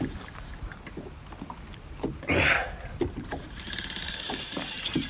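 Small knocks and slaps of water against the boat's hull, with a short loud rush of noise about halfway through. In the last second and a half, the fast, even ticking buzz of a fly reel's drag as a running tarpon pulls line off the reel down to the backing.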